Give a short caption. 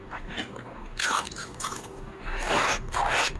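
Refrozen freezer frost being bitten and chewed right at a handheld lavalier microphone.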